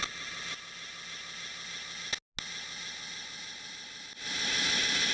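Hissing static that starts with a few sharp clicks. About two seconds in it drops out briefly between two clicks, and near the end the hiss swells louder and brighter before cutting off abruptly.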